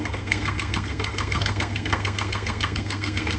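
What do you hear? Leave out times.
Spinning wheel running while silk and merino are plied together: a steady, fast clicking rattle over a low hum.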